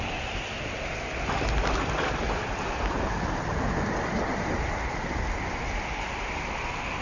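Steady heavy rain hissing, with low thunder rumbling and swelling about one and a half seconds in.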